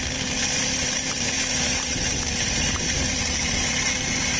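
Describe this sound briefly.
MiniSKY microduct fiber cable blowing machine running steadily: a constant machine drone with several steady tones over a hiss, unchanging throughout.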